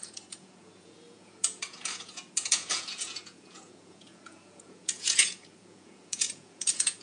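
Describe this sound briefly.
Metal spoon clinking and scraping against a terracotta cazuela and the clam shells in it, in short clusters with quiet gaps between.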